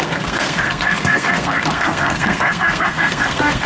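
A bird calling in a rapid run of short notes, about five a second, getting louder toward the end.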